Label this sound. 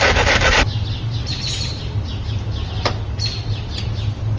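grater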